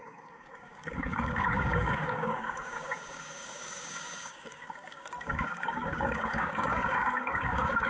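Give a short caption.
Scuba diver breathing through a regulator underwater: a short thin hiss of inhaling.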